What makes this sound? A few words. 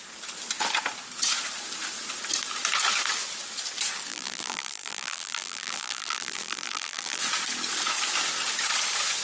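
bamboo chopping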